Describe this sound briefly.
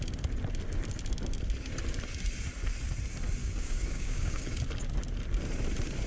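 Mountain bike riding fast down dirt singletrack: wind buffeting the camera microphone over the rumble of knobbly tyres on dirt, with a constant fine clatter from the bike over rough ground.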